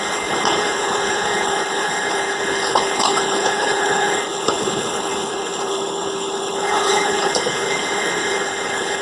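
A handful of sharp clicks and knocks as parts of a 3D-printed revolver-type launcher are handled and fitted together, the loudest about three seconds in, over a steady hum.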